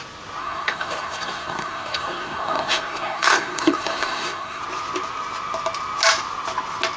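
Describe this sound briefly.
Fingers handling and prying at a car subwoofer's metal trim ring, giving irregular sharp clicks and small taps of metal against the cone's edge and packaging, over a faint steady hum.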